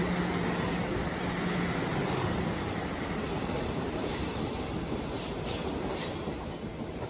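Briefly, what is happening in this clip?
TTC Toronto Rocket subway train running past and away along the tracks.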